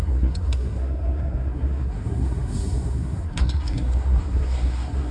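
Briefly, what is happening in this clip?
Steady low rumble of a car driving on a dirt road, heard from inside the cabin, with a few faint clicks.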